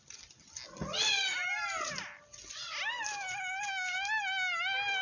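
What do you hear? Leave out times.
Newborn Persian kittens mewing repeatedly.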